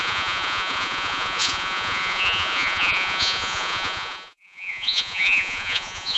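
Wild birds chirping over a steady background hiss, a few short calls at first, then a cut about four and a half seconds in followed by several louder, sharper calls.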